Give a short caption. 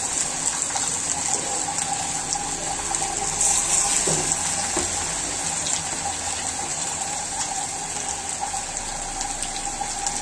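Lentil piyaju batter frying in hot oil in an iron karahi.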